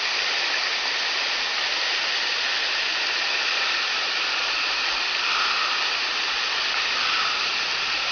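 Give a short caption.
Steady rush of a river flowing over shallow, rocky riffles.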